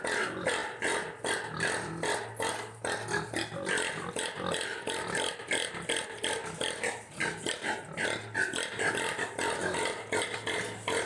Sound effects > Animals
Swine - Pig; Various Pig Grunts, Close Perspective, Take 2
An LG Stylus 2022 was used to record these pigs.
livestock, boar, swine, oink, grunt, barnyard, snort, pig, barn, farm